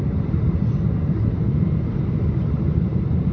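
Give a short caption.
Steady low roar of an airliner's engines and airflow heard inside the passenger cabin during the approach to land.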